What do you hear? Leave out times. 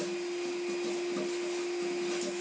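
Workshop vacuum motor running with a loud, steady hum while cleaning up acrylic chips.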